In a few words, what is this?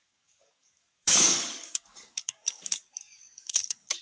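air rifle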